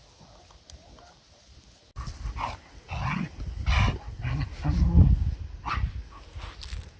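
A dog barking repeatedly, in a run of separate barks that starts about two seconds in.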